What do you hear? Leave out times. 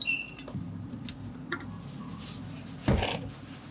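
Ice cubes scooped with a metal ice scoop and tipped into plastic cups, clattering in a few loud bursts with smaller rattles and knocks in between.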